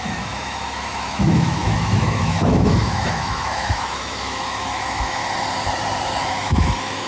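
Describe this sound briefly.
Small hand-held hair dryer running steadily, blowing close over a baby monkey's fur, with a few dull bumps scattered through.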